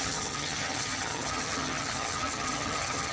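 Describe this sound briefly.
Plastic color mixer running: its motor turns the stirring blade in the mixing drum, giving a loud, steady dense noise with a constant whine and a low hum underneath.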